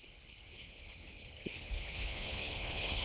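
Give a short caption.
A chorus of insects buzzing, high-pitched and dense.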